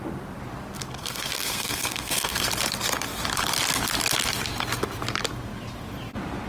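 White paper bag crinkling as hands pull it open, a dense run of crackles starting about a second in and stopping about five and a half seconds in.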